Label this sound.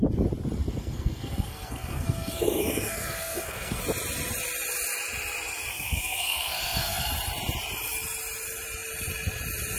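wind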